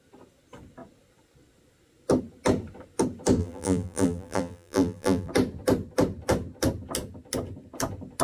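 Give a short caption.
Claw hammer driving roofing nails through corrugated fibre-cement roof sheets into the timber frame.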